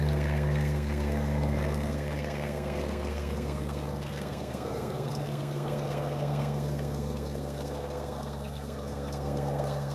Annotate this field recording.
This is from 2012. I was recording the sound of a small water feature at Coleton Fishacre when a light aircarft flew very low across the 'sound stage' from right to left.